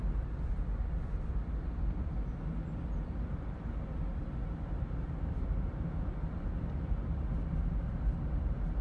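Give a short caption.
Car cabin noise while driving: a steady low rumble of tyres and engine.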